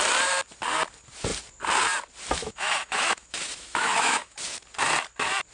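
Wild Badger Power 40-volt battery chainsaw cutting small branches in short trigger bursts, about two a second. There are two dull thumps about one and a half and two and a half seconds in.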